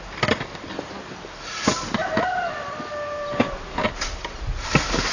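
A rooster crows once, one long call a little over one and a half seconds in, over the knocks and scrapes of a long-handled hoe striking rocky soil.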